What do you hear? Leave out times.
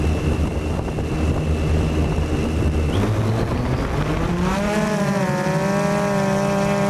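Multirotor drone's motors and propellers, heard from a camera mounted on the drone. A steady low hum at idle on the ground.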